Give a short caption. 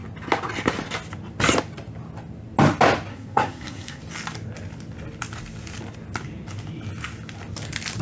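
Shiny 2021 Panini Select UFC card-pack wrappers being torn open and crinkled by hand, in irregular bursts, with a few sharp taps as packs and cards are handled.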